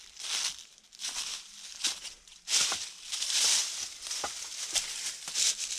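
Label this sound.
footsteps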